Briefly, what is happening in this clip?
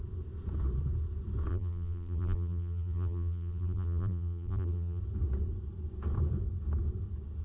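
Pickup truck driving over a bumpy test course, heard from a camera mounted beneath the rear axle: a steady low rumble of road and wind noise, with irregular knocks and rattles from the rear suspension and chassis going over the bumps.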